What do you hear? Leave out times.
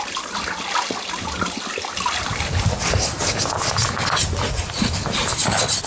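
Water running from a hose over a sturgeon's skin and dripping off, with a scouring pad rubbing the skin.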